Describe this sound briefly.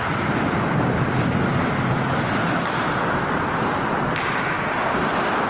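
Ice hockey play in an indoor rink.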